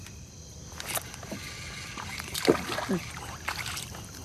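Water splashing around the boat as a small bluegill is reeled in and lifted from the surface, with several light knocks.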